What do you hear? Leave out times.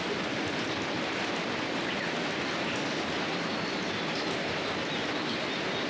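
Running water: a steady, even rushing hiss, with a couple of faint ticks.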